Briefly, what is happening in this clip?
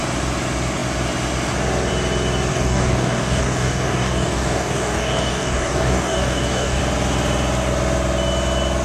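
Engine of site machinery running steadily.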